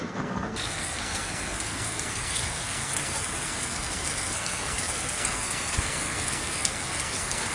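Steady rain falling on a flooded street, an even hiss that turns brighter and louder about half a second in.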